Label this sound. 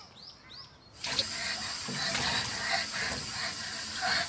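bird, water tap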